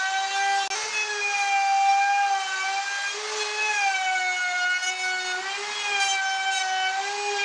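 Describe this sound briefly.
Electric wood router running at high speed as its bit trims the edges of plywood cabinet panels: a steady high whine whose pitch sags and recovers again and again as the cutter bites into the wood.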